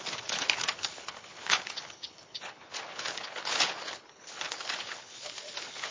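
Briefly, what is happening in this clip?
Paper rustling and crinkling with scattered light taps and scrapes of wood as glass plates are wrapped in paper and packed into wooden crates.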